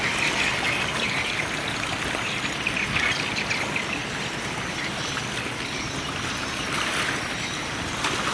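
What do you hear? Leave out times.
Steady outdoor noise of boat engines and moving water.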